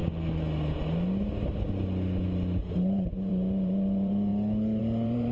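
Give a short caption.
Exhaust of a BMW Z4 sDrive30i (E89) 3.0-litre straight-six, heard right at the twin tailpipes while driving. The note climbs slowly under acceleration and falls sharply at each upshift, several times, over steady tyre and road noise.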